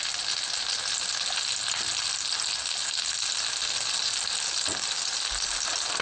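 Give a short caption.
Butter melting and sizzling in a nonstick frying pan, a steady frying hiss with a few sharp ticks now and then.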